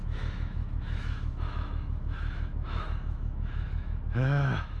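A person breathing hard and fast close to the microphone, about two breaths a second, with a short voiced grunt about four and a half seconds in. A steady low rumble runs underneath.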